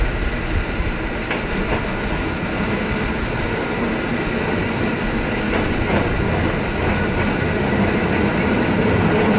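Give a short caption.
San Francisco cable car coming up the hill on its tracks.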